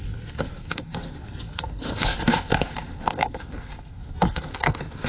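Gloved hands handling a car's wiring harness and plastic clips: scattered rustling and small clicks, with a couple of sharper clicks about four and a half seconds in.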